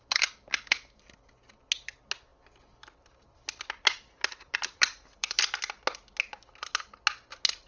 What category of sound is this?
Sound effects > Objects / House appliances